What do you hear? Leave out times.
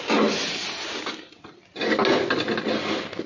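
Hinged wire grill baskets holding fish being turned over on a charcoal grill: metal rattling and scraping against the grill frame in three separate bursts.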